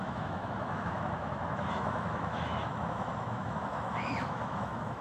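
A bird calls three times, short arched rising-and-falling notes about two, two and a half and four seconds in, over a steady outdoor noise of passing traffic.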